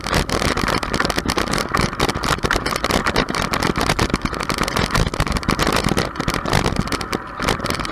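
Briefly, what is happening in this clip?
Bicycle riding along a rough tarmac path, picked up by a camera mounted on the bike: steady tyre and road noise with constant fast rattling and clicking.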